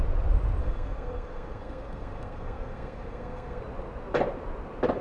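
Strong storm wind buffeting the microphone, a low rumble that eases off, with two short knocks about four and four and a half seconds in; the sound then cuts off to silence.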